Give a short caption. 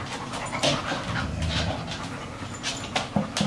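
Dogs panting, with frequent short, sharp clicks throughout.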